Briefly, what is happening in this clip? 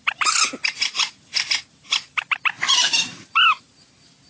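Moorhen calling: repeated quick runs of short, sharp, high notes, a few at a time.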